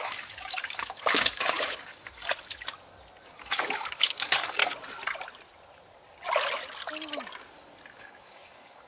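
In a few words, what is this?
water splash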